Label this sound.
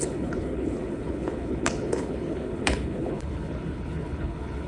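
spoon and cup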